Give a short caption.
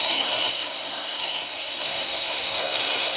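Electric miter saw (chop saw) running steadily with a high motor whine while its blade cuts short lengths of old wooden plaster lath.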